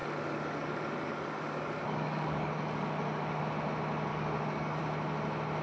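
Fire truck engine running steadily: a low, even hum under a wash of noise, shifting slightly about two seconds in.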